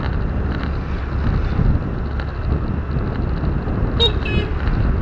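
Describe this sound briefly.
Car driving steadily, heard from inside the cabin: a constant low rumble of road and wind noise.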